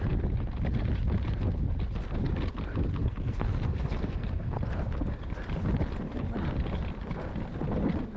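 Wind buffeting the microphone over the rattle and knocking of a downhill mountain bike riding over rough trail.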